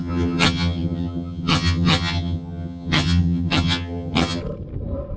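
A volley of about six shotgun shots fired at incoming geese, irregularly spaced over about four seconds, with goose honking in between.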